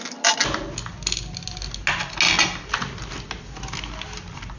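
A few scattered clicks and knocks of hard plastic: an RC buggy's body parts being handled and taken off the chassis, and a small screwdriver put down on a wooden table.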